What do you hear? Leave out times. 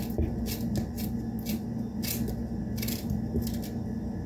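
Serrated kitchen knife cutting fresh strawberries into small pieces held in the hand: a string of short, irregular crisp cuts and snips, over a faint steady hum.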